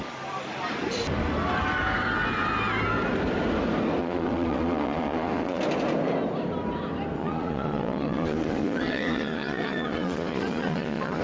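Bolliger & Mabillard floorless steel roller coaster train (Rougarou) running steadily through its loop and track, with people's voices over it.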